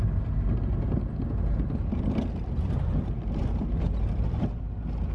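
Car driving on a gravel road: a steady low rumble of engine and tyres on gravel, with a few short knocks and rattles.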